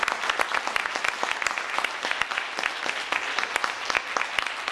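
Audience applauding: many hands clapping densely and irregularly, easing off slightly toward the end.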